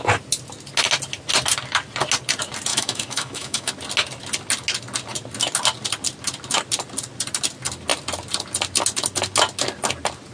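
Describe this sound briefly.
Socket ratchet clicking in quick runs as it turns the rocker cover bolts on a motorcycle engine's cylinder head.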